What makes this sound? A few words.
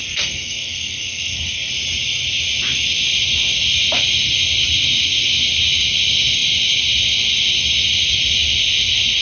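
insects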